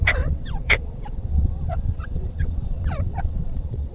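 Grey francolin (teetar) giving a series of short, soft chirping calls that bend up and down in pitch, with two sharp clicks in the first second.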